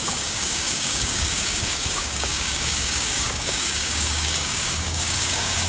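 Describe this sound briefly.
Garden hose spray nozzle hissing as a fine jet of water sprays out and spatters on the grass and on a dog.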